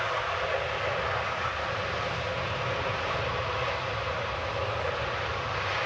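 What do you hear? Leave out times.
Boeing C-17 Globemaster III's four turbofan engines after touchdown, the big jet rolling out along the runway.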